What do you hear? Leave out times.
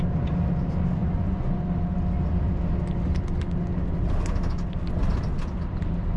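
Volvo FH 540 truck's inline-six diesel running at a steady cruise.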